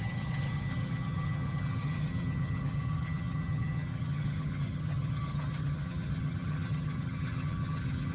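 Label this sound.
freight train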